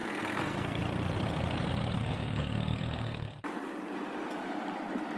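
Tractor engine running steadily with a low rumble. About three and a half seconds in it cuts off abruptly, leaving a quieter steady noise without the rumble.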